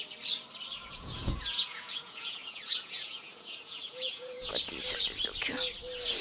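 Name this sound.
rooster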